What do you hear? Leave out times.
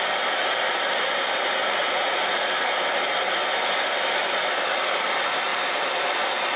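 Gas torch burning with a steady hiss as a steel connecting rod is heated in the flame to expand it for fitting the piston.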